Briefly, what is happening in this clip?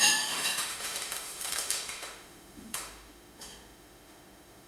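Crinkling of a plastic crisp packet being shaken, with crunchy orange snacks tipping out onto a plate, a dense crackle of small clicks.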